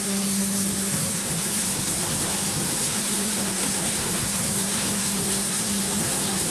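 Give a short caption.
Bean-sorting and processing machinery running in the plant: a steady, loud hiss with a hum under it.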